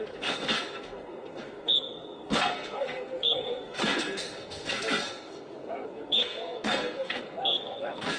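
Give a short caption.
Football players driving one after another into a padded one-man blocking sled.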